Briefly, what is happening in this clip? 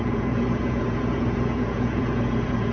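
Steady hum of a running appliance or fan.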